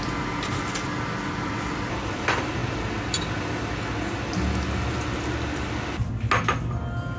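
Steady hum of an induction cooktop under a pot of cooking soup, with a few sharp clicks of kitchenware. Near the end come several clinks of a glass bowl and dishes on a stone counter.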